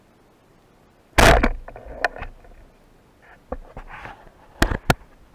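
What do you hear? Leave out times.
Omer rubber-band speargun firing underwater.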